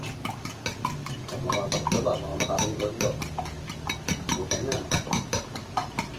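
Fork beating raw eggs in a glass bowl, its tines clicking against the glass in a quick, uneven run of about three to five clicks a second.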